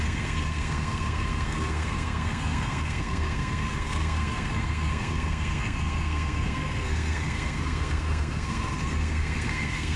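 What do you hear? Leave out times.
A 22 hp Predator V-twin engine driving a Mud-Skipper surface-drive mud motor, running steadily under way. It holds a low, even engine note with a steady high whine above it.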